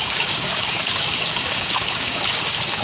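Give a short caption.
Flowing river water trickling steadily and evenly.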